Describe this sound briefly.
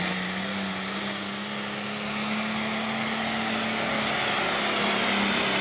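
International pulling tractor's diesel engine at full throttle, hauling a weight-transfer sled down the track.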